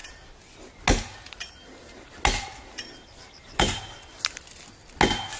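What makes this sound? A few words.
axe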